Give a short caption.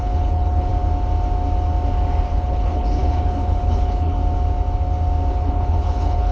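Race car interior noise heard from inside the cabin: a loud, steady engine and road drone with a heavy low rumble, its pitch holding level rather than rising and falling.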